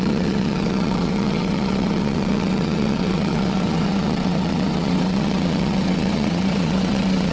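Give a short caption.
Honda four-wheel-drive garden tractor's engine running steadily under load, powering a front-mounted snowblower that throws snow out of its chute.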